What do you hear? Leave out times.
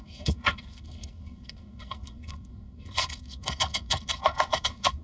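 Chef's knife chopping vegetables and herbs on a wooden cutting board in bursts of quick taps.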